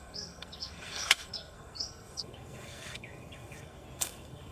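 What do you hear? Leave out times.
Bolo machete chopping vegetation.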